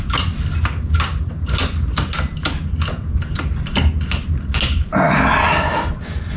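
Irregular sharp clicks and light knocks of a motorcycle's twin carburettor assembly and its cables being handled and worked into the intake boots, with a louder rubbing scrape lasting about a second near the end.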